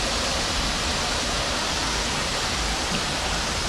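Steady, even rushing outdoor noise with a low rumble underneath and no distinct events.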